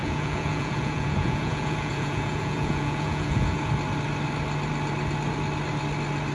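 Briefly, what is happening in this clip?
The International 4300's MaxxForce DT diesel runs at a steady idle while the Altec aerial boom is lowered to its stowed position.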